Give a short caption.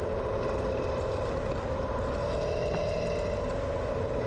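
Cammed Camaro SS V8 running through an MBRP exhaust while driving, loud and steady, its pitch wavering only slightly rather than climbing through a full-throttle pull.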